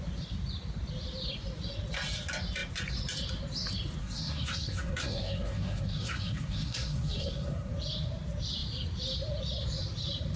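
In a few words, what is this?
bird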